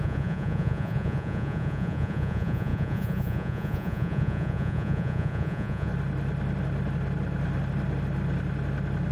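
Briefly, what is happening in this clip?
Tractor engine idling steadily with a low, even hum.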